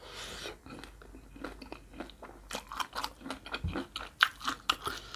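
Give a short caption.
Close-miked chewing of a mouthful of crunchy shredded-vegetable salad with horseshoe crab eggs: irregular crisp crunches and small wet clicks of the mouth.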